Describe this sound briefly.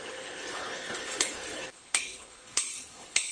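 Hand tools knocking, clinking and scraping on the rusted metal parts of a 1115 diesel engine as it is taken apart.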